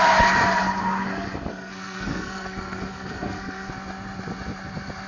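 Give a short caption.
Pickup truck spinning donuts.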